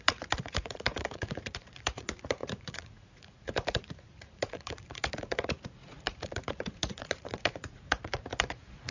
Sound effects > Objects / House appliances
Typing on a keyboard at a fast pace.
business, laptop, typing